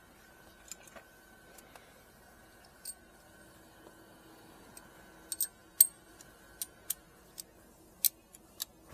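Sharp plastic clicks and snaps, about a dozen, spread over several seconds and loudest about five and a half seconds in: a pry tool working loose the clipped interior trim around a BMW E90's gear selector. A faint steady hum runs underneath.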